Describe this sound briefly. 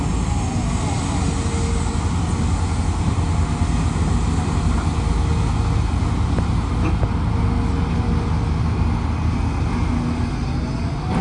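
Diesel engines of a Hyundai crawler excavator and other excavators running steadily under load while digging, with a few short rising and falling whines and a few faint knocks.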